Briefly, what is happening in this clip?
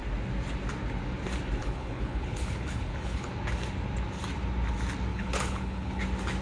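A steady low hum with faint rustling and scattered small clicks.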